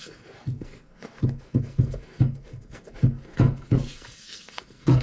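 A cloth rubbing oil conditioner into a leather work boot in quick repeated strokes, each with a dull knock or scuff, about two a second.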